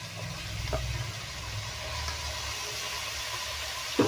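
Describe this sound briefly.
Toor dal, onion, green chillies and freshly added tomato frying in oil in a kadai: a steady sizzling hiss with a few faint clicks.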